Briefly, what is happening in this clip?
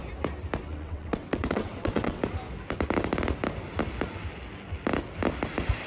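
Fireworks going off.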